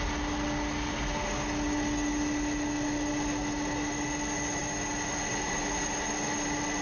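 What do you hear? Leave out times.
Boeing 747-400's four jet engines running at taxi power: a steady whine over a rumble.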